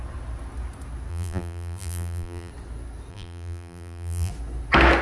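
Old stick-on balancing weights being picked and peeled off a motorcycle wheel rim by hand: faint scratching and a few small clicks, then one loud, short scrape near the end.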